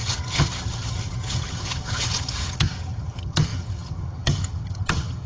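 Chopping blows of a blade into the wood of a small tree trunk as it is cut through by hand: five sharp, separate strikes at uneven spacing.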